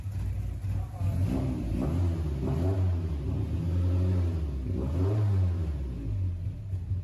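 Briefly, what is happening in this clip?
Fiat Uno 1.6R's naturally aspirated four-cylinder, fitted with a 288 Bravo camshaft and FuelTech FT300 injection, running and being blipped.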